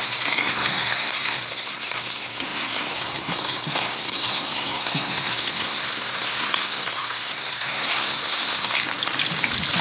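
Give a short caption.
Whole flour-dredged herring frying in hot oil in a pan.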